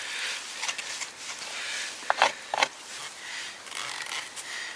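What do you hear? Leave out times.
The tip of an RJ Bushcraft custom knife scraping and gouging into a wooden stick, a run of small rasping scrapes and clicks.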